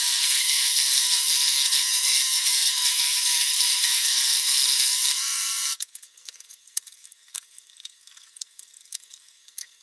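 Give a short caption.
Scroll saw running, its blade cutting through a wooden board with a steady buzzing rattle.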